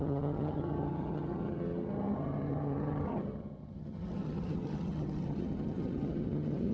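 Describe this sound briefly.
Aprilia sport bike engine heard onboard at track speed.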